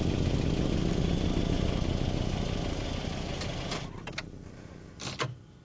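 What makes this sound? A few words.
car engine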